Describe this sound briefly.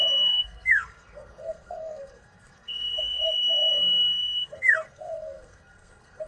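Sirtu songbird singing a repeated phrase.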